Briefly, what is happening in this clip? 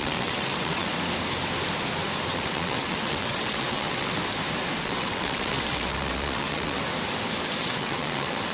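Heavy rain pouring steadily onto a concrete courtyard, a dense, even hiss.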